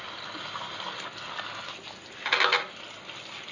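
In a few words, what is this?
water tap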